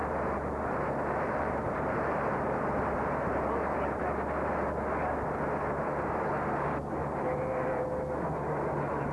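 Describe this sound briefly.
Steady cabin noise inside an airliner's cockpit in flight: a constant rush of airflow with a low engine hum.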